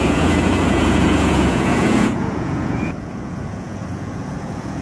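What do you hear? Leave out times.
Mitsubishi Fuso diesel trucks passing close by, with engine rumble and road noise.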